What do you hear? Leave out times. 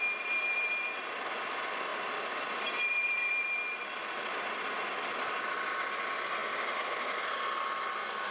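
Lodge and Shipley metal lathe spinning up.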